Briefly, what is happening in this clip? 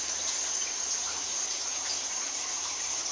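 Steady rush of running water with a thin, steady high-pitched whine over it.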